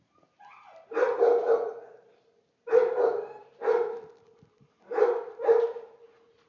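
A dog barking loudly, about six short barks grouped roughly in pairs, starting about a second in.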